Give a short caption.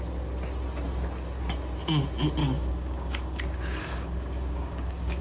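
Eating sounds after a drink.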